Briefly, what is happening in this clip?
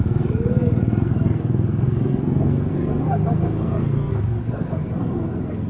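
Street ambience.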